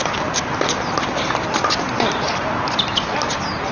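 Tennis ball knocks during a rally: several sharp hits of racket strikes and bounces, the loudest about two seconds in.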